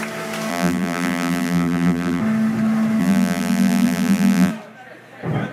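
Live rock band playing loudly: one held, distorted note under a dense wash of cymbal noise, which stops abruptly about four and a half seconds in. A voice follows near the end.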